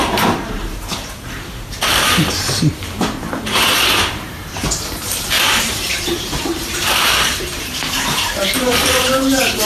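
Wheeled walking frame scraping and shuffling across a floor as it is pushed forward, in short noisy strokes about every second and a half, the loudest about three and a half seconds in.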